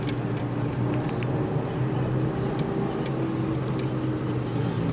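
Car engine and road noise heard from inside the cabin while driving on track, a steady drone whose engine note holds nearly constant, with scattered light clicks over it.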